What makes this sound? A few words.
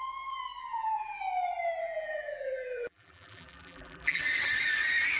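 siren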